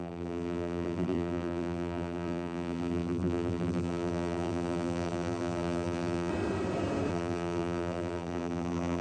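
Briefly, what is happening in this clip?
Machine-shop machinery running steadily, with a few sharp knocks.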